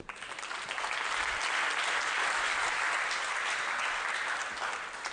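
Audience applauding, building up over the first second, holding steady, then slowly thinning out near the end.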